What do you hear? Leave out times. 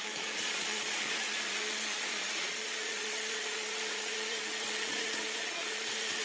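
Nutri Ninja personal blender running at full power, pureeing fruit, coconut milk, cabbage and spinach into juice.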